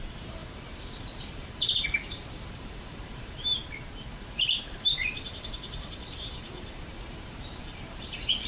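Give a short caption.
Songbirds chirping and trilling in short, scattered calls, over a steady high-pitched whine.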